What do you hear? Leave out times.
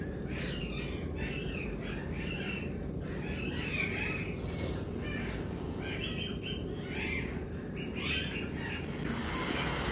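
Parrot chicks giving begging calls while being hand-fed from a syringe: repeated short squeaky calls.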